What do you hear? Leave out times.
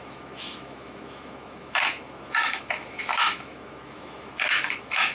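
Hard plastic clicking from a DX Blazer Brace transformation toy being handled.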